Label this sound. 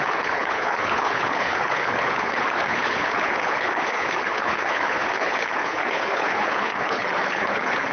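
audience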